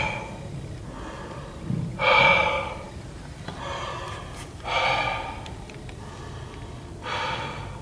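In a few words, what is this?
breathing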